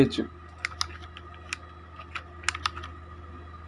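Clicks from a computer keyboard and mouse: about ten light, separate clicks at an uneven pace, over a faint steady hum.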